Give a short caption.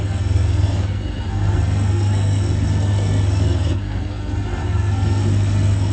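Draper WTL330A mini wood lathe running steadily while a gouge cuts a maple blank on a faceplate.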